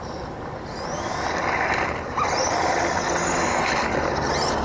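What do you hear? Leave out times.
GPTOYS S926 1:12-scale 4WD RC truck driving off, its electric motor and gears whining up and down in pitch with the rush of tyres over the ground.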